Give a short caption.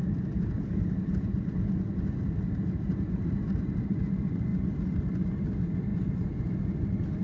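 Cabin noise of an Airbus A340-600 on its take-off roll, heard from a seat over the wing: a loud, steady noise from the engines at take-off power.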